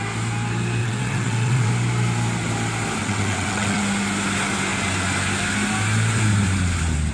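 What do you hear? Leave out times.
1983 Toyota pickup's engine revving hard under load as the truck pushes through deep mud.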